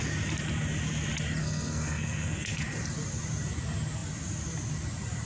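A steady low motor hum, like a distant engine running, with a few sharp clicks scattered through it.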